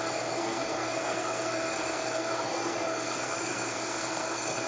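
High-powered countertop blender running steadily with a constant whine, churning a milkshake while liquid nitrogen is dribbled in to chill it.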